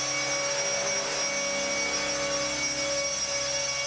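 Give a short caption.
Align T-Rex 600 electric RC helicopter in flight: a steady high whine from its electric motor and drive over the hiss of the rotor blades.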